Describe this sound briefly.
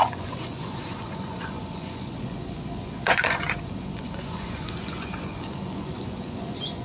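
Hard plastic toy vehicles clattering as they are dropped into a plastic basket.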